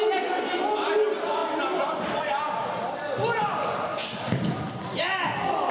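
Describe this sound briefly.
Futsal ball being kicked and bouncing on a hard sports-hall court, sharp thuds echoing around the hall, with players' voices calling throughout.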